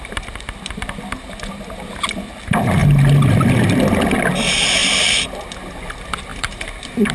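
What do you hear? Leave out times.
A scuba diver's open-circuit regulator breathing underwater.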